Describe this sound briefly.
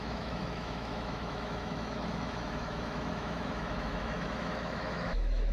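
Truck-mounted concrete pump running steadily, its diesel engine and pump working under load while pumping fresh concrete.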